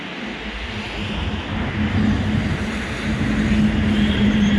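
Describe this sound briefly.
A passing vehicle.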